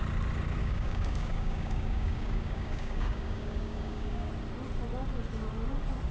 Bahnhofstraße, Eisenach, Germany - Eisenach ambience - inside and outside train station
Reverberant interior space, vehicle and people.
Recording gear: LOM MikroUsi Pro, Zoom F4 field recorder.
Thüringen, Deutschland, July 2020